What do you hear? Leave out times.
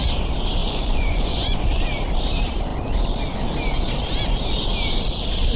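Birds singing and chirping in a dense, continuous chorus over a low steady background rumble.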